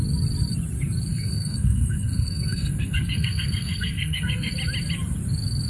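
Outdoor bird and insect calls: a short high chirp repeats about once a second, and a rapid run of chirps comes in for about two seconds midway, all over a steady low rumble.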